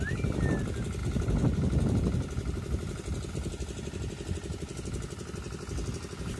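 An engine idling steadily, with an even, repeating beat.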